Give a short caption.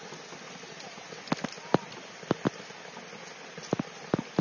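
Steady heavy rain falling on trees, plants and a wet stone path.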